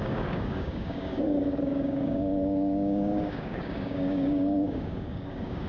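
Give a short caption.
2014 KTM 85 SX two-stroke dirt bike engine under way on a dirt trail.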